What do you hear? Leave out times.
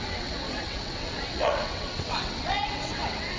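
A dog barking several times over steady arena background noise.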